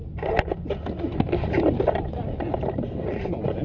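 Indistinct voices of football players and coaches calling out over one another during a contact drill, with a few sharp knocks.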